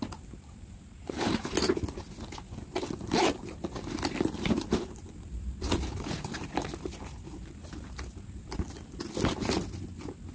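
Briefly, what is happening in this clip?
Handling noise of a leather satchel being squeezed, turned and opened by hand: irregular rustling and crinkling of the leather and lining, with scattered sharp clicks.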